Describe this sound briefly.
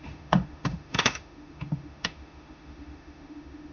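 Sharp clicks and knocks of a hand handling a hard plastic Floureon jump starter pack on a marble tabletop.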